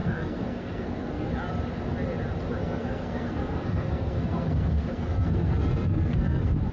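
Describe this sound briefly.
A man's voice addressing an outdoor crowd, faint and distant, under a low, uneven rumble.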